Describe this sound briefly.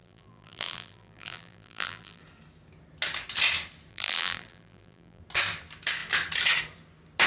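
Lever-action rifle being handled with dummy cartridges.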